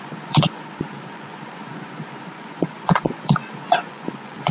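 Computer keyboard keystrokes: a single key click about half a second in, then a quick run of several clicks from about three seconds in.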